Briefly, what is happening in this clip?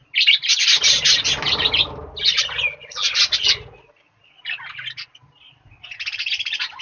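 Birds chirping and squawking in busy, broken bursts.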